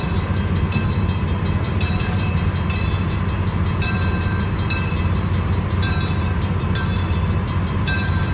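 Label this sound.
crossing bell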